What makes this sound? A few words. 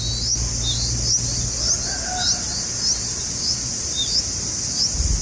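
bird chicks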